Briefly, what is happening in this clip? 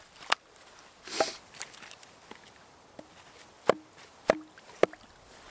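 Hatchet chopping and splitting a short length of firewood on a rock.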